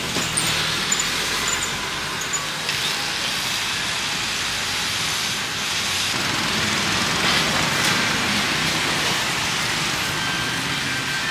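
Road traffic: a steady hum of passing motorbikes and cars, swelling a little as vehicles go by.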